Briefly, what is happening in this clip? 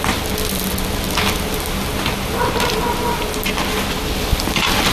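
Food sizzling and crackling as it roasts.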